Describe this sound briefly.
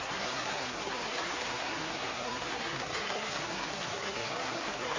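Durafly T-28 electric RC model plane in flight heard from on board: a steady rush of airflow and propeller noise, with faint steady tones from the electric motor and propeller.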